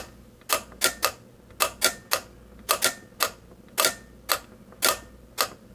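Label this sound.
clicks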